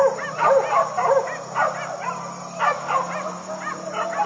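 A pack of hunting dogs yelping and baying in short, overlapping calls, several a second, as they chase a wild boar.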